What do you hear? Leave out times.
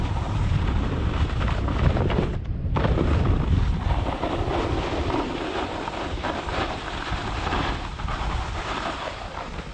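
A snowboard scraping and carving over groomed snow, mixed with steady wind rush on the microphone as the rider descends.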